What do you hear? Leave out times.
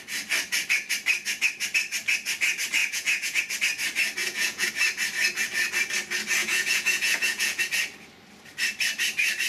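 Abrasive cloth rubbed quickly back and forth against camphor laurel wood, sanding down into the saw cuts between the petals of a turned tulip.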